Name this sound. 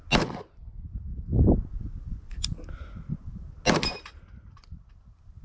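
pistol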